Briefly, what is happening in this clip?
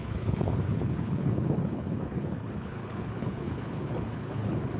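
A vehicle running steadily along a road, with its engine hum under tyre and road noise.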